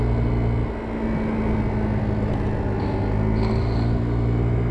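Kymco Agility 50 scooter's 50cc engine running steadily under load as it climbs a hill, with wind noise on the microphone.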